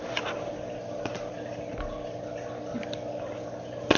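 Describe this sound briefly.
A few light, sharp clicks and taps from trading cards being handled and set down on a stone countertop.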